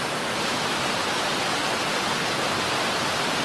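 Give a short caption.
Water gushing through the open paddles of a canal lock gate into the lock chamber as the lock fills: a steady rushing that slowly grows louder.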